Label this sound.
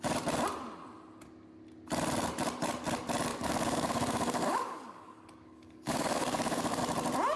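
impact wrench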